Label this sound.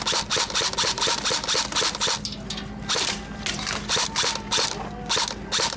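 airsoft gun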